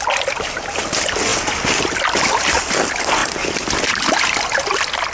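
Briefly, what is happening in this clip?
Irregular splashing and sloshing of hands and a hand net in a shallow, muddy puddle as fish are grabbed and scooped out.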